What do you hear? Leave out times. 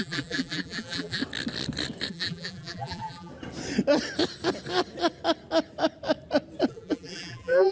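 Men laughing hard.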